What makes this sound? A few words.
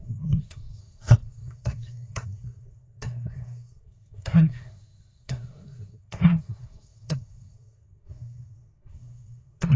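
computer mouse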